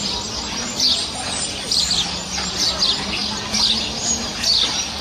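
House sparrows chirping: short, high chirps repeating every second or so.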